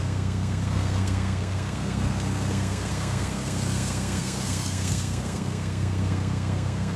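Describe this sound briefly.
A 25 hp outboard motor on an aluminium jon boat running steadily at low speed, a constant low hum that neither rises nor falls.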